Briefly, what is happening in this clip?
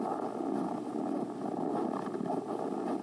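Footsteps crunching through deep-frozen snow on a trodden path at −27 °C: a continuous rustling crunch with irregular louder steps.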